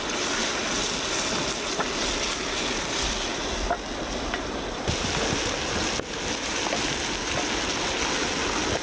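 Shrimp and crab frying in a wok over a wood fire: a steady sizzle with scattered small pops.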